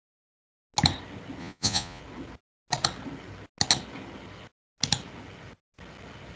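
Computer mouse clicks: about five sharp clicks roughly a second apart while a screen share is set up. Each click is followed by faint room noise that cuts off abruptly, leaving dead silence between.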